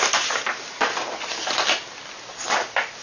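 Paper leaflets being handled and leafed through, a run of soft rustles with several sharper flicks of paper.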